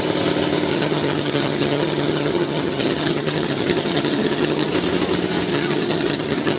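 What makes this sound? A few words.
engine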